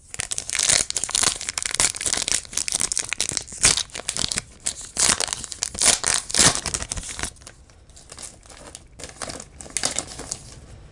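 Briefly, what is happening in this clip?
Foil wrapper of a Japanese Pokémon booster pack being torn open and crinkled.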